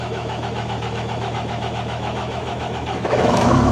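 Diesel truck engine running at idle, with a louder surge about three seconds in.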